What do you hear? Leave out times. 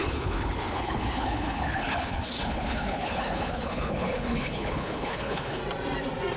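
Outdoor crowd noise: indistinct voices over a steady low rumble, with a slow, falling whoosh through the whole stretch and a couple of short clicks.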